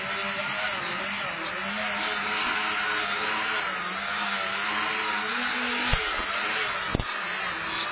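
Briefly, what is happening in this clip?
Electric angle grinder with a sanding disc sanding a flat wooden panel, its motor whine wavering as the disc is pressed into and moved across the wood.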